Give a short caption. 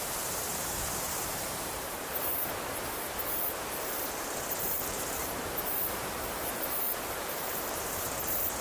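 A steady rushing noise of outdoor ambience.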